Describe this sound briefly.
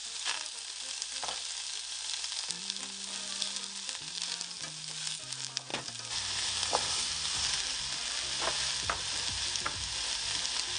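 Pork neck frying in oil in a thin metal pot, sizzling steadily while it is stirred with tongs, with frequent clicks of the tongs against the pot.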